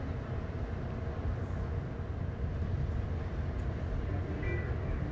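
Rubber-tyred automated people-mover train running steadily through its underground tunnel, with a continuous low rumble of wheels and motors. Faint passenger voices come in near the end.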